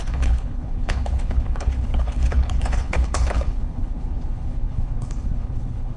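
Typing on a computer keyboard: a quick run of keystrokes for about four seconds as a server name is entered, then a brief click near the end.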